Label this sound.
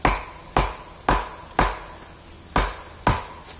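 wooden mallet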